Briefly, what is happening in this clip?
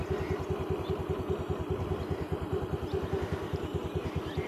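Vehicle engine running steadily on the move.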